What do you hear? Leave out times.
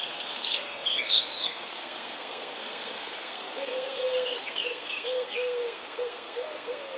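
Birdsong from a nature recording: a few faint high chirps.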